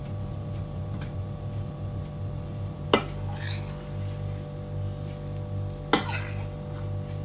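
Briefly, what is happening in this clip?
Metal spoon clinking against a glass mixing bowl and plate as dry cake ingredients are spooned into the wet batter.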